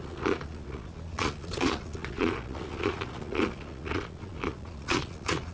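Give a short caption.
Biting and chewing of packed cornstarch chunks.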